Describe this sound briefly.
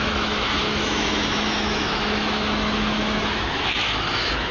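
Cars driving through a flooded street, their tyres pushing a rushing spray through standing water.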